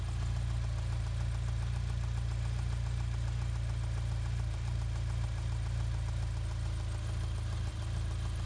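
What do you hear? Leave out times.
Mitsubishi 4G63 DOHC 16-valve inline-four engine idling steadily, with a noise that the owner finds strange and cannot place.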